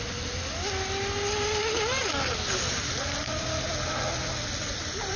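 Brushless electric motor of a radio-controlled speedboat running out on the water, a thin whine that rises and falls with the throttle and wavers sharply about one and a half seconds in.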